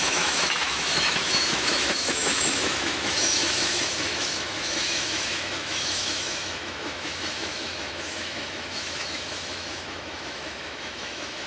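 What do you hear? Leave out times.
Freight cars of a long manifest train rolling past, their wheels clattering over the rails.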